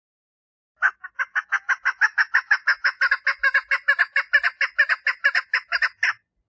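Female chukar partridge giving her mating call: a fast, even run of short clucking notes, about six a second, that starts about a second in and stops abruptly after about five seconds.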